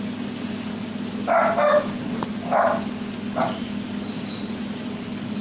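A Cavalier King Charles spaniel giving a few short barks between about one and three and a half seconds in, with faint bird chirps near the end.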